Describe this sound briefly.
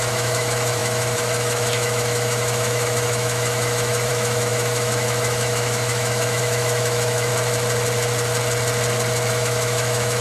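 Milling machine running steadily.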